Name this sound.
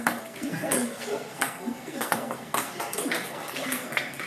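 table tennis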